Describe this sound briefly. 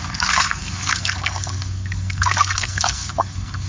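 Shallow water sloshing and splashing in irregular bursts, as if being stirred or scooped by hand, over a steady low hum.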